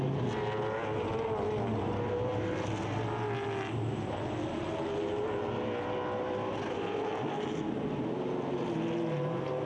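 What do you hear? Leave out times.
Late model stock car engines running practice laps, the engine pitch rising and falling over and over as the cars accelerate and lift, over a steady lower drone.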